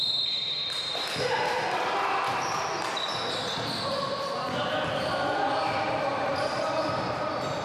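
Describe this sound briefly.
Basketball game play on an indoor hardwood court: the ball bouncing and players' voices calling out, echoing through a large gym hall.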